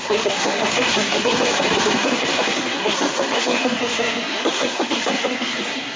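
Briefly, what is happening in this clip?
ÖBB Railjet passenger train passing close by at speed. Its rumble builds as it approaches.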